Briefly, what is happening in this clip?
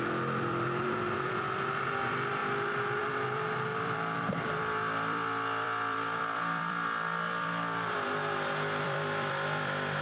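Mini two-wheel-drive pulling truck's engine at high revs under full load, dragging a weight sled.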